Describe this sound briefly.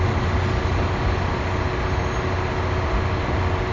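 KiHa 40 diesel railcar running at low speed.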